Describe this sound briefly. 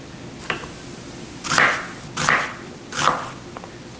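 Chef's knife slicing onions on a cutting board.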